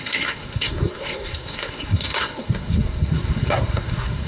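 Thin stream of tap water trickling into a stone sink of standing water while fish are handled and rinsed, with scattered small splashes and knocks. A low rumble sets in a little past halfway.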